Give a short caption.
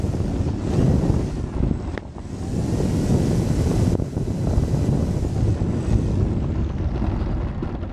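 Wind buffeting a moving camera's microphone, a continuous rushing with a heavy low rumble, broken by a few brief knocks and dips as it rolls along the pavement.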